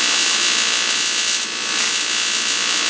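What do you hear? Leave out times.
TIG welding arc on aluminium, run on AC: an unbroken, steady electric buzz as the weld is laid.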